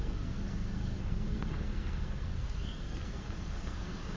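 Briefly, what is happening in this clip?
Steady low rumble of city street traffic.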